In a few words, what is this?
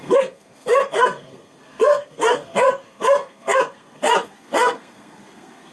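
dog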